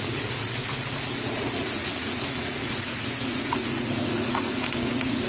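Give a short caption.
A steady, high-pitched insect chorus with a fast pulse, over a low steady hum.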